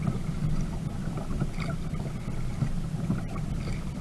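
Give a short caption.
Water lapping and splashing against the plastic hull of a Viking Profish Reload sit-on-top kayak as it moves through calm water, with a steady low rumble and many small scattered ticks.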